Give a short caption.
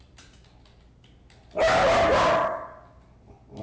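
A puppy barking.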